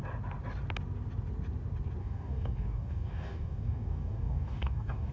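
Steady low rumble of a car driving, heard from inside the cabin, with a few faint clicks about half a second in and near the end.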